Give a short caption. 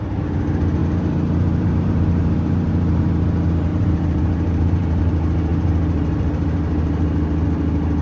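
Heavy truck's diesel engine running under way, heard from inside the cab.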